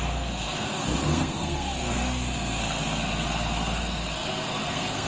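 Heavy truck's diesel engine running with a steady deep rumble as the loaded truck creeps forward. The rumble drops away briefly about half a second in, and again about four seconds in.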